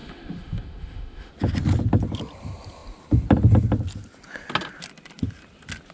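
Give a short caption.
Knocks, clicks and bumps of gear being handled in a small boat on the river.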